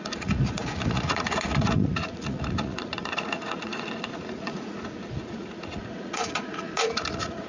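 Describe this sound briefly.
Irregular metal clinks, scrapes and knocks from a screwdriver and hands working on an M Grills C4 stainless steel portable charcoal grill as it is taken apart, its lid swung open and old charcoal shifted inside the firebox.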